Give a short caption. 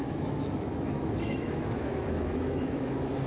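Alexandria Raml tram running on street track: electric motor whine gliding up and down in pitch over the rumble and clatter of steel wheels on the rails.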